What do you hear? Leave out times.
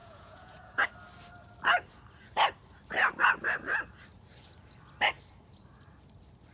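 A puppy barking in play at sheep. About nine short, sharp barks.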